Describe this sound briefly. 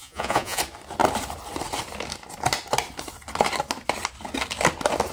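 Small cardboard blind box torn open by hand.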